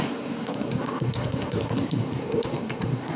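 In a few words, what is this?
clicks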